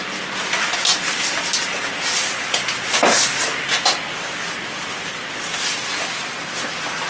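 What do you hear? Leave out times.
Hissing spray of contact adhesive in three bursts.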